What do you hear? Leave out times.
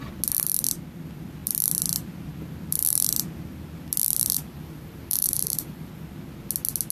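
Unidirectional ratcheting dive bezel of a Cronos L6005 watch being turned by hand. A few clicks come first.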